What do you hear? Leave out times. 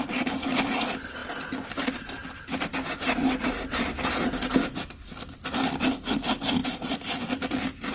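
Fibreglass hull being abraded by hand around a through-hull transducer hole.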